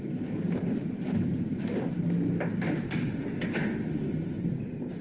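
A door being opened by its handle, with footsteps and several sharp clicks, over steady background noise.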